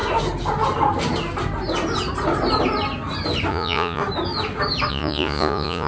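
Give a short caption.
Caged chickens calling together: a steady chatter of many short, high peeps that fall in pitch, over lower clucking.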